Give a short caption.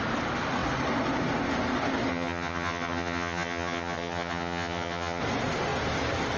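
Lionel O-27 Alco diesel model train running on three-rail tubular track.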